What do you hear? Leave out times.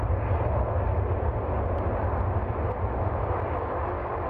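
US Airways Airbus A321 jet airliner on its takeoff roll, both engines at takeoff thrust.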